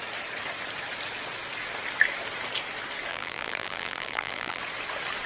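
Heavy rain falling steadily, an even hiss, with a brief sharp click about two seconds in.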